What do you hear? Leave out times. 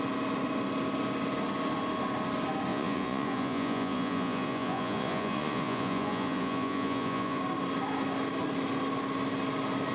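SNCF BB 22200 electric locomotive standing with its cooling blowers and electrical equipment running: a loud, steady rushing noise with several steady whining tones on top.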